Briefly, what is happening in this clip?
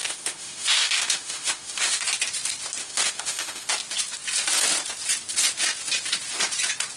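Plastic cling film crinkling and crackling as it is pulled off the roll, wrapped around the belly and pressed smooth by hand, in dense, irregular crackles.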